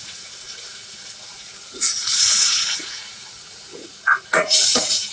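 Water splashed into frying masala in a steel pot hisses for about a second, about one and a half seconds in. Near the end a steel spoon scrapes and clacks against the pot as the paste is stirred. The paste is being fried with splashes of water because little oil was used.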